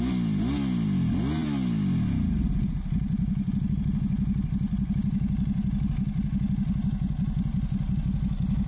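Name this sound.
motorcycle engine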